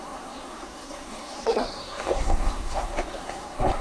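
Hands handling a watch presentation box and lifting a steel-bracelet watch from its cushion. It is quiet for the first second and a half, then comes a sharp click, then a few soft taps and knocks over a low handling rumble, and another knock near the end.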